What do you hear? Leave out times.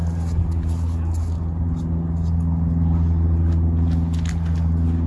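Steady low hum of an engine running throughout, with a few faint clicks over it.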